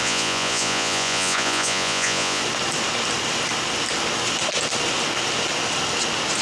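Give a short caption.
Siamese cat licking a lickable cat treat from a hand-held squeeze tube: irregular small wet clicks and smacks of the tongue, over a faint steady hiss.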